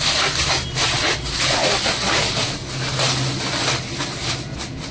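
Gift wrapping being torn and crinkled by hand as a wrapped gift is pulled open: an irregular run of short rustles and rips.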